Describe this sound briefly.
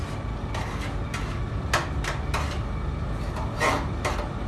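Kitchen work.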